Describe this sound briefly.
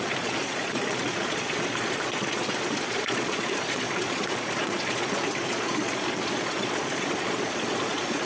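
Steady rain falling and splashing on water and leaves.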